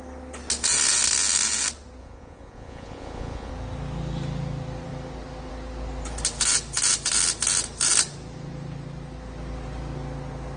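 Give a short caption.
Wire-feed (MIG) welder arc crackling and sizzling as brackets are welded onto a steel air tank, in three runs.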